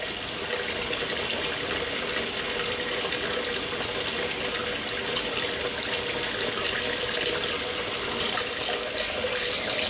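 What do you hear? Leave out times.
Kitchen tap running steadily into a plastic bowl in a stainless-steel sink, filling it with water to rinse raw liver pieces.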